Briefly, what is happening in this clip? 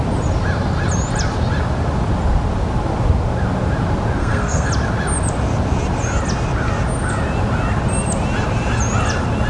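Hooded mergansers calling in courtship display, a run of repeated croaking calls with high down-slurred notes over them.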